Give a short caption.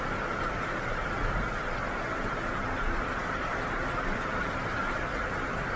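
Steady rushing noise of water churning in a moving ship's wake, with a low engine rumble underneath.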